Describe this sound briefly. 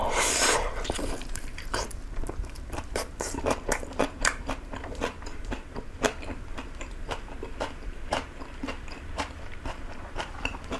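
A man biting into a boiled duck leg topped with chives and chewing it.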